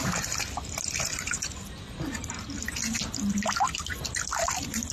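Water dripping from a landing net held over the river, the drops plinking irregularly onto the water surface.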